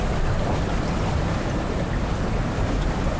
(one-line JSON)
{"title": "Chania, Crete, at the lighthouse", "date": "2019-05-06 10:50:00", "description": "on the stones at the lighthouse", "latitude": "35.52", "longitude": "24.02", "altitude": "2", "timezone": "Europe/Athens"}